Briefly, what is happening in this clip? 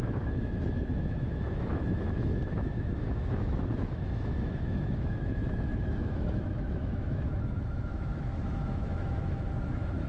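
Honda Valkyrie Interstate's flat-six engine running steadily as the motorcycle rides along at low speed.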